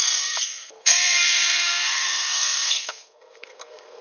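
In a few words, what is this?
power saw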